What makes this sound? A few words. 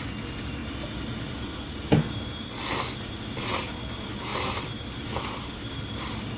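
noodle slurping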